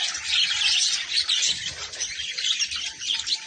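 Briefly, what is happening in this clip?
A flock of caged lovebirds chattering: constant rapid high chirps.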